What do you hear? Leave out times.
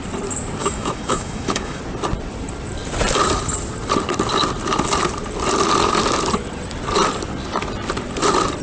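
Sped-up nest-camera audio from a black stork nest: a busy jumble of high, rapid chirps over scattered clicks and rustles of sticks.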